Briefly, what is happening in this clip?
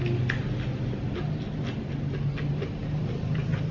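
Close-up chewing of fresh spring rolls: soft, wet mouth clicks and smacks.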